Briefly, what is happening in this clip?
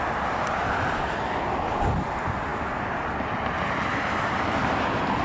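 Road traffic.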